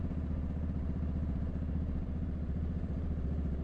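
Motorcycle engine running steadily, an even low pulsing that doesn't rise or fall.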